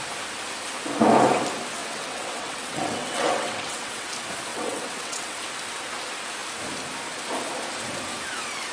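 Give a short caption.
Steady rain falling on roofs and trees.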